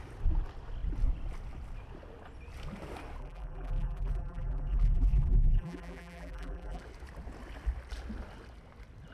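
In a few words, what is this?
wind noise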